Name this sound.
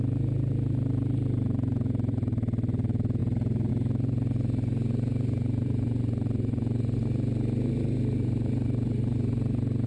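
ATV engine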